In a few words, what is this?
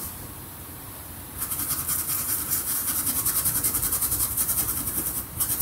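paintbrush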